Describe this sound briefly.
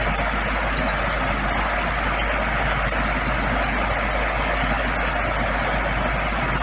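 Steady rushing background noise.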